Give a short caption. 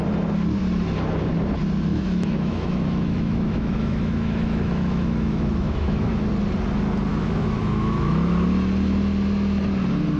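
Polaris Scrambler 1000 XP ATV's twin-cylinder engine running under way on a dirt track, its pitch dipping and climbing again several times as the throttle is eased off and opened.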